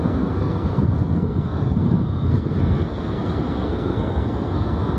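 Airbus A320neo-family airliner's twin jet engines running at taxi power as the aircraft rolls slowly along the taxiway: a steady rumble with a faint high whine above it. Wind buffets the microphone.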